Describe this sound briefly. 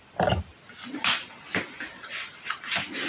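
Scattered light clicks and knocks.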